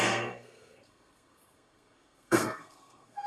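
Someone coughing: one loud cough at the start, then a second, shorter cough just under two and a half seconds in.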